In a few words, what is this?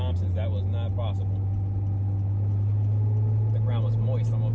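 car engine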